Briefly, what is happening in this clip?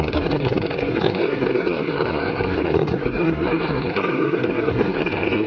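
Mountain bike rolling fast over a gravel dirt track: a steady tyre rumble and hum, with a few brief knocks and rattles from the bike going over the rough surface.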